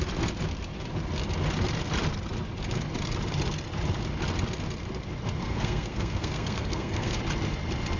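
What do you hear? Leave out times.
Jeep driving over a dirt desert track, heard from inside the cab: a steady engine and tyre rumble, with scattered knocks and rattles as it goes over bumps.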